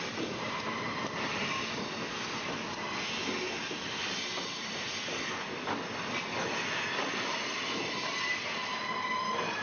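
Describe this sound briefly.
Locomotive rolling along jointed track, with the steady rumble of its running gear and a high wheel squeal on the curving rail that comes and goes, over light clicks from rail joints.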